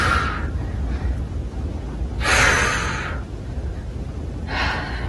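A woman breathing hard from exertion: three breaths out, each under a second, about two and a half seconds apart, the first the loudest.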